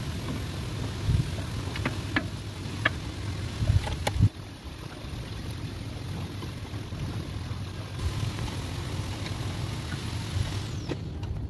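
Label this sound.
wrench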